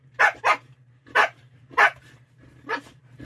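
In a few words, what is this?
dog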